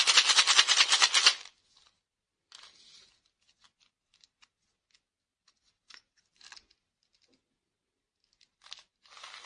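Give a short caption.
Paper candy tubes handled and shaken close to the microphone: two long bursts of dense crackling and rattling.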